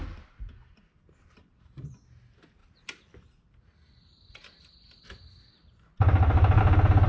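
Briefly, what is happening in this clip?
A string of irregular sharp knocks and clicks.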